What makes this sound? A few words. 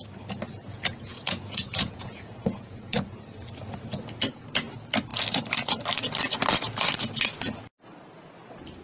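slime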